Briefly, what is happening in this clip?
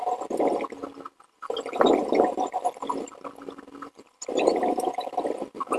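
Scratchy rubbing and a few light clicks as a vacuum cleaner motor is handled and opened up, coming in three stretches with short pauses between.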